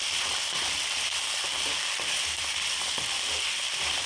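Mixed vegetables sizzling in oil in a black kadai while being stir-fried with a wooden spatula, frying until they soften. The spatula makes a few light scrapes against the pan over the steady sizzle.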